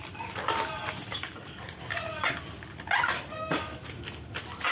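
Scattered clicks and rustles of plastic bags and small plastic cups being handled, with faint chicken clucking in the background.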